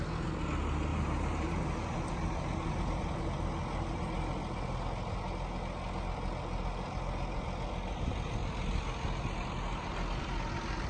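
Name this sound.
tractor and baler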